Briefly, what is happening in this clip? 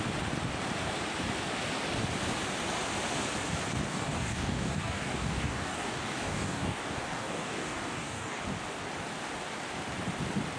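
Ocean surf breaking, with foaming whitewater washing up the shore, and wind buffeting the microphone.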